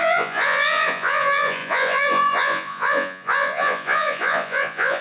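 A dog barking rapidly and continuously, about three sharp, high barks a second without a break. It is the excited barking of a bite-work dog going for a decoy in a bite suit.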